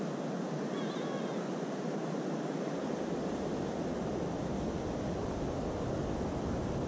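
Ocean surf breaking on a sandy beach, a steady rush of noise. From about three seconds in, a low wind rumble on the microphone joins it.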